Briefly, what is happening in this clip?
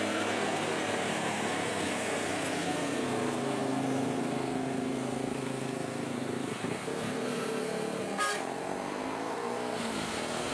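Traffic on a steep mountain climb: heavy trucks' diesel engines labouring uphill, with motorcycles and cars passing.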